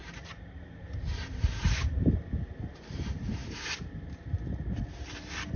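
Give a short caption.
Hand sanding or rubbing on a hatchet, a run of irregular strokes of uneven length with brief breaks.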